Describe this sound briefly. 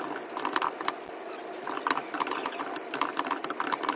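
Typing on a compact wireless keyboard with round plastic keys.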